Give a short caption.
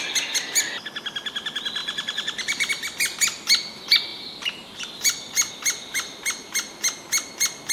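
Three-toed woodpecker nestling begging from inside the nest hole to be fed.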